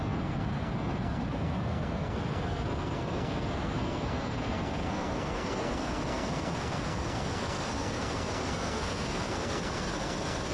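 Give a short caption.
Fast river rushing over rocky rapids, a steady loud wash of water.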